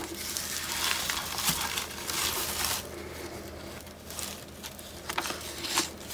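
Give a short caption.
Paper pages of a handmade junk journal being turned and handled, rustling and crinkling in irregular bursts.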